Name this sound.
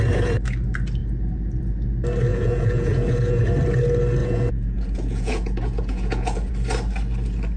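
hand mixer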